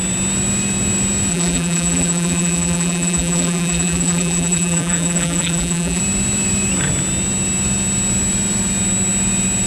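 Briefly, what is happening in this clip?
Quadcopter drone's electric motors and propellers whining steadily in flight, heard close up as from the drone's own microphone, with a constant high whistle above.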